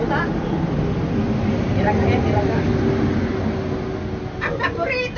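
A vehicle engine running with a low rumble and a steady hum, loudest in the middle, under people talking; the voices get louder near the end.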